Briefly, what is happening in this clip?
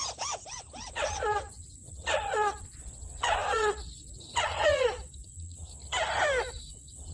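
Crake calls.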